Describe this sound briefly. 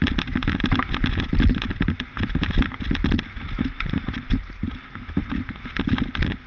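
Mountain bike ridden fast down a rough dirt trail: a continuous, irregular clatter of knocks and rattles as the bike bounces over the bumps, over a low rumble of wind rushing on the microphone.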